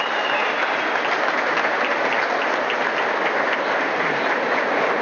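Audience applauding steadily, many hands clapping at once with individual sharp claps standing out.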